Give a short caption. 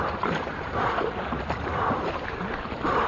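Racing paddle strokes in water.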